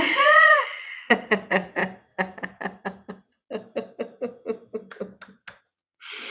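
A woman's laughter-yoga laugh: a drawn-out voiced "ahh" out-breath, then a run of short rhythmic "ha-ha-ha" pulses, about four a second, trailing off. A breath in near the end.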